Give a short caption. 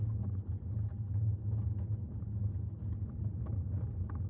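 Car cabin noise while driving: a steady low drone of engine and tyres, with scattered small clicks and knocks over it.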